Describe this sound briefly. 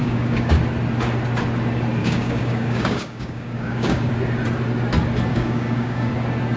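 A steady low machine hum with a higher overtone, with scattered knocks and clatters of plastic as clear product trays are set into a vending machine shelf.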